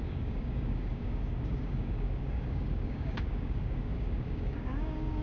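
Steady cabin rumble of an Airbus A321-111 in descent: airflow and CFM56 engine noise heard from a window seat, with a brief click about three and a half seconds in.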